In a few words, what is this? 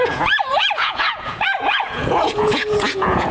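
dog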